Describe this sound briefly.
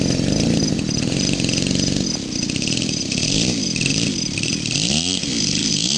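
The small propeller engine of a radio-controlled model autogyro running, its pitch rising and falling again and again as the throttle is worked while it rolls across the grass.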